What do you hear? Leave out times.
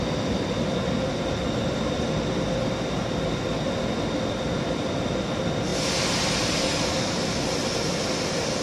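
ÖBB class 1116 Taurus electric locomotive running at a platform: a steady hum with a high, even whine from its electrical equipment over a low rumble that fades off.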